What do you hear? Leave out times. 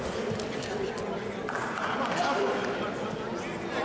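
Spectators' voices and chatter echoing in a gymnasium, with scattered shouts and no single clear speaker.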